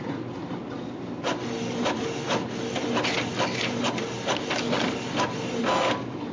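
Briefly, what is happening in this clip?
Canon inkjet printer printing a page.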